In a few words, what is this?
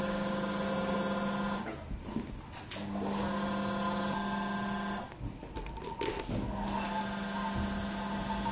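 machine motor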